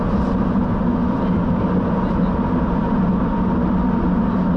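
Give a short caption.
Rubber-tyred Sapporo subway train running at steady speed through the tunnel, heard from inside the car: an even, loud rumble of tyres and running gear with a thin steady tone above it.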